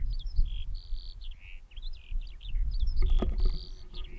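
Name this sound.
songbird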